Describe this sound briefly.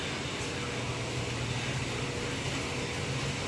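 Steady low hum of a supermarket's refrigerated display chillers and air conditioning.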